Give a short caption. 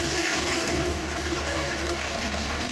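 Push-button toilet flushing.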